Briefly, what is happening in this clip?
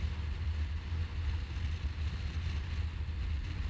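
A 2015 Ducati Multistrada's 1200 cc V-twin engine running steadily at highway cruising speed. It sits under a steady low rush of wind on the microphone.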